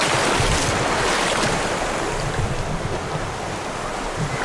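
River water rushing steadily, with wind buffeting the microphone and a few short splashy sounds in the first couple of seconds.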